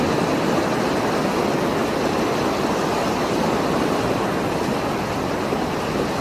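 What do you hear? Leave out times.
Rough sea surf breaking on a rocky shore.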